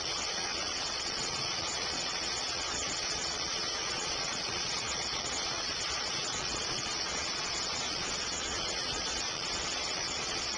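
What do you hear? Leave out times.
Truck-mounted hot-water extraction cleaner working tile and grout through a hard-floor wand.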